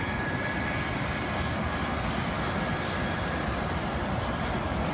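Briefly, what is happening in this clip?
Wizz Air Airbus A320-family jet airliner's engines spooling up for takeoff.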